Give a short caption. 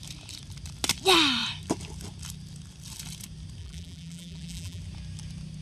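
Plastic wrapping crinkling and tearing, with scattered small clicks, as a drinking straw is unwrapped for a small drink carton.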